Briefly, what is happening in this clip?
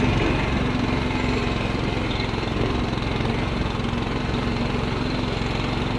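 Small engine of a motorized ski-tow (motodog) running steadily.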